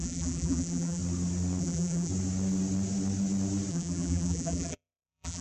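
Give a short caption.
A vehicle engine running steadily.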